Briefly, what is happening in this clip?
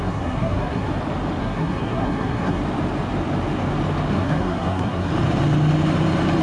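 A 2008 Ford F450's 6.4L V8 turbo diesel running.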